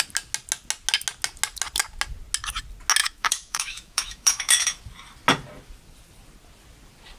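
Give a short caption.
Wire whisk beating butter into egg batter in a plastic bowl: runs of rapid clicking strokes.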